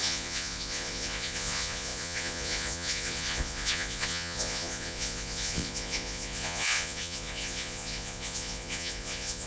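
A litter of 3-week-old German Shorthaired Pointer puppies lapping and slurping wet solid food from trays: a constant wet patter of many small smacks and clicks. One louder sharp noise comes about six and a half seconds in.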